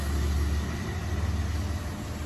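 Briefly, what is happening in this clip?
A diesel-hauled freight train passing over a steel girder bridge: a steady, heavy low rumble of locomotives and rolling freight cars that carries on without a break.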